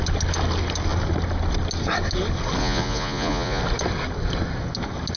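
Water lapping around a fishing kayak, with scattered small clicks and knocks and a brief hiss near the end.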